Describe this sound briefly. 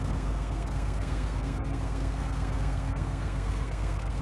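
Tour boat's engine running steadily while under way, a low even drone.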